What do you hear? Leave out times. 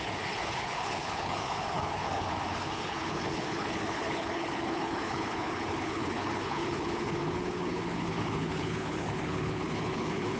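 Heavy diesel trucks, among them a Hino, running as they pass along the road, with steady horn toots sounding in stretches.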